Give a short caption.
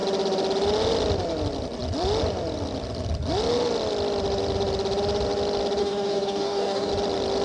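A working scale model Rolls-Royce Merlin V12 aero engine running on a test stand at a steady speed.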